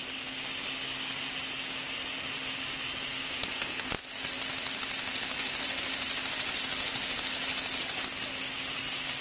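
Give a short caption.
Lego Technic electric motor driving a plastic gear train: a steady whirring hum of meshing gears.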